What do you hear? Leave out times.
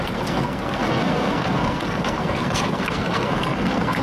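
Steady rain on a car's roof and windows, heard from inside the cabin: an even hiss with many scattered sharp ticks of drops. The speaker calls it so loud.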